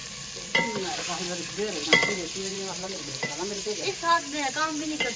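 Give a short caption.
Chopped green vegetables frying in an aluminium pot, sizzling, while a metal ladle stirs and scrapes the pot with a few sharp ticks.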